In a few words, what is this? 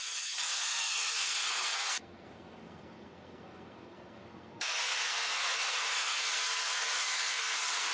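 circular saw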